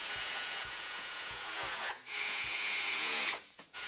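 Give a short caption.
Pneumatic air ratchet running fasteners into a bracket, with the hiss of its exhaust air.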